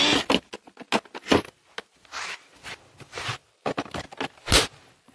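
Handling noise as a Roomba robot vacuum is carried over carpet: a brief rustle at the start, then scattered light clicks and knocks, and one sharp, loud click about four and a half seconds in.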